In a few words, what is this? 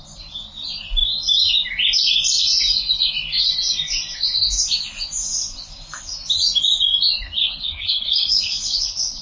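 songbirds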